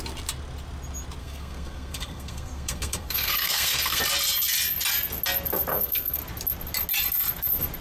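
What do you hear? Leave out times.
Metal clinks and rattles of hand tools and steel parts as a B&W Companion fifth-wheel hitch is unfastened in a pickup bed, over a steady low engine-like hum.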